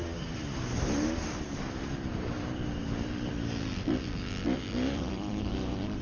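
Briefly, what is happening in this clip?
Motocross dirt bike engine heard on board, revving up and dropping back again and again as the rider accelerates, shifts and slows for corners.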